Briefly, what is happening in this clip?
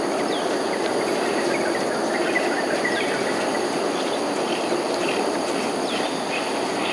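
Outdoor ambience.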